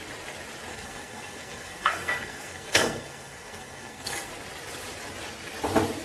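Chicken masala sizzling quietly in a pan, with a spoon clinking against the pan a few times, the sharpest about two and a half seconds in. Near the end a spatula stirs and scrapes through the mixture.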